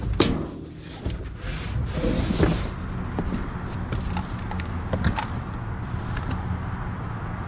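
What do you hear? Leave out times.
Rummaging in a cardboard box of bottles and packages: cardboard scraping and rustling, with several sharp knocks and clunks as items are moved. A steady low hum runs underneath.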